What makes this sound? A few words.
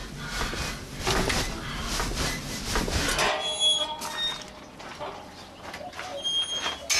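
footsteps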